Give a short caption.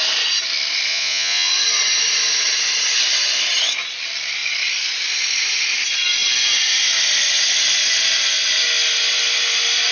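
DeWalt angle grinder cutting through thin flagstone: a loud, continuous high-pitched whine with grinding noise. The motor's pitch dips and climbs back up a few times as the blade bites into the stone and eases off.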